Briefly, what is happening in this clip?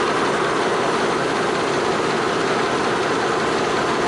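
Engine of a vintage railroad crane running steadily, with no change in speed or load.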